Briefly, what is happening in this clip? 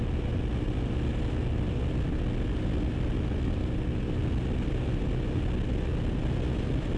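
Engine of a Yamaha 125 cc single-cylinder motorcycle running hard at speed, heard from on board with wind and road rush.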